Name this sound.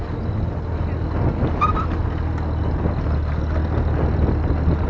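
engine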